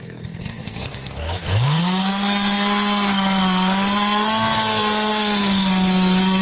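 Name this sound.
chainsaw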